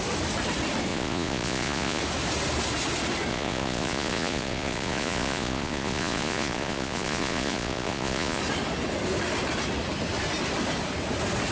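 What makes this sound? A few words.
freight train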